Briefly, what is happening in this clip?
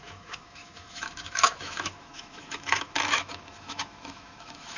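Small cardboard toy box being closed by hand.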